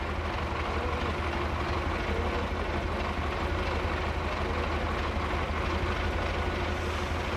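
Trial truck's diesel engine running steadily at low revs as the 6x6 truck creeps down a steep dirt slope.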